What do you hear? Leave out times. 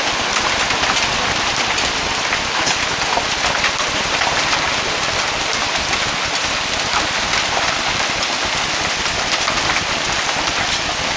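Hail coming down hard.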